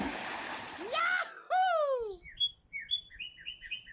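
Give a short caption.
A run of short beeps, falling glides and a fast string of high beeps.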